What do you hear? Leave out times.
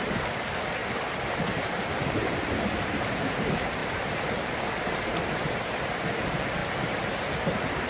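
Steady rain falling: a dense, even hiss of drops that keeps up without a break.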